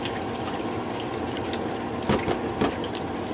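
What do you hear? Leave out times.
Lemon butter sauce simmering in a nonstick frying pan, a steady low bubbling and sizzling.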